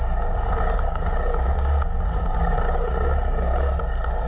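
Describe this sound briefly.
KTM 525 EXC single-cylinder four-stroke enduro motorcycle engine running steadily while riding, its low note swelling louder a few times as the throttle is worked.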